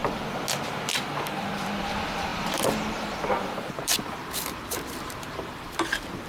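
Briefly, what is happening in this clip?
A knife cutting through a large pumpkin: a string of sharp cracks and crunches as the blade splits the hard rind.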